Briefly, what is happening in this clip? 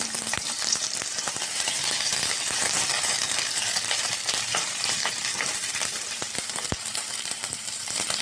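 Green chillies sizzling as they fry in hot oil in a nonstick pan, with the spatula tapping and scraping as they are turned.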